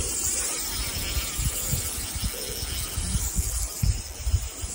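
Insects chirping in a steady, high-pitched chorus, with a few low thumps, the loudest right at the start.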